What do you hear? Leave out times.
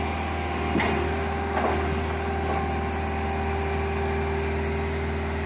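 Diesel engine of a JCB 260T compact track loader running steadily under throttle, with a few metal clanks as its tracks climb the steel trailer ramps.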